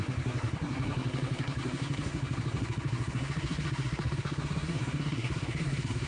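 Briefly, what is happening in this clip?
Motorcycle engine running with a rapid, even beat while the bike is ridden.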